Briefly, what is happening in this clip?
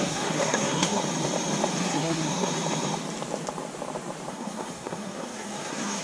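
Navitas camping coffee maker brewing.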